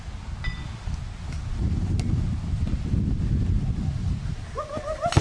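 Low wind rumble on the microphone, with a short shout and then a single sharp knock near the end as players swing baseball bats at the ball.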